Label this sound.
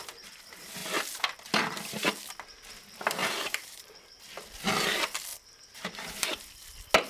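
pots and pans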